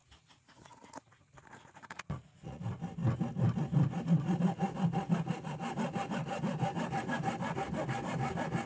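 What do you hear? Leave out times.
Hand saw cutting through a wooden block with quick back-and-forth strokes, in three bouts separated by short pauses.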